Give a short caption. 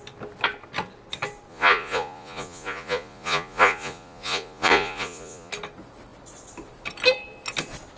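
Car jack being worked to lift an SUV.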